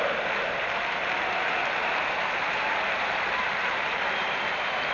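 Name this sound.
crowd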